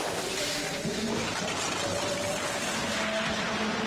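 Downhill skis running fast on a hard, icy course: a steady rushing hiss of edges scraping the snow, mixed with wind, with short scraping surges as the skier carves. Faint held tones sound in the background.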